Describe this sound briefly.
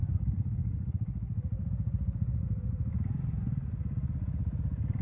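Quad bike (ATV) engines on sand.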